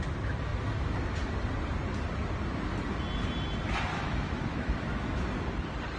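Steady low outdoor rumble of wind on the microphone and distant city traffic below, with a brief gust about four seconds in.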